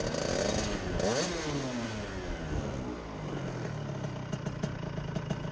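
Stock Honda CR125 two-stroke single-cylinder engine of a shifter kart revving up and down in short blips, then dropping to a steady idle about three and a half seconds in.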